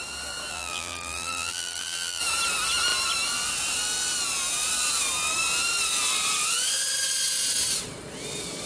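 Micro 1S brushless FPV quadcopter's 0703 motors and 40 mm propellers in flight: a high-pitched whine that wavers up and down with the throttle. It climbs to its loudest about seven seconds in, then drops sharply about a second later.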